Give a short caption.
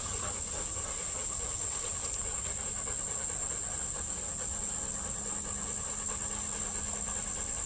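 A labmaraner dog (Labrador–Weimaraner cross) panting close by, over a steady high-pitched whine.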